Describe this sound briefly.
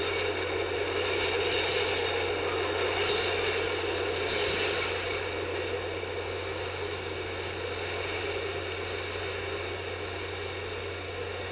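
Subway station noise: a train running with a steady rattle and rumble.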